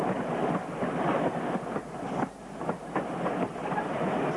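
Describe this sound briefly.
Diesel train running along the line.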